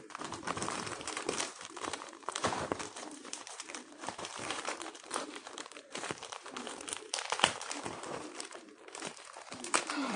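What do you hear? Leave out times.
A plastic mailer bag crinkling and crackling continuously as it is handled and pulled open by hand.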